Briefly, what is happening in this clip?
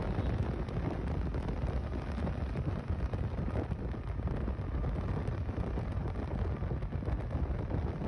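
Wind buffeting the microphone over the steady drone of a motorcycle riding at speed, with tyre and road noise.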